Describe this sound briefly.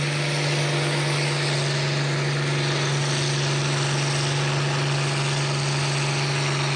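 Diesel engine of an International farm tractor running flat out under heavy load as it drags a pulling sled, a loud steady drone.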